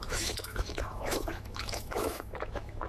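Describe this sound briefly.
Close mouth sounds of chewing and biting Chinese blood sausage: a dense run of wet clicks and smacks.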